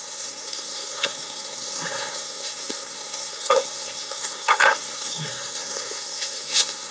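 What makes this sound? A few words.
frying pan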